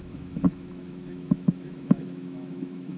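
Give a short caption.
Scattered light clicks and taps from handling a fishing rod and reel in a kayak.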